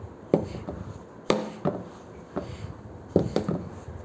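A hand mixing dry ground urad dal with sugar and jaggery powder in a bowl: a soft rubbing of the powder, with several light knocks at irregular intervals as the hand strikes the bowl.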